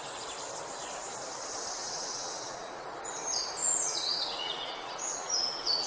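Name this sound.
bird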